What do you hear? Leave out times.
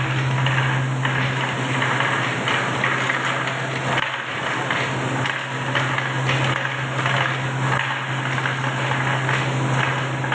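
Kraft paper machine running in the mill hall: a steady loud machine noise with a constant low hum under it and a dense rattle of small ticks and knocks.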